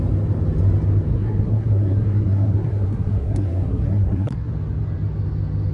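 A vehicle's engine running with a steady low rumble, with a short click about four seconds in.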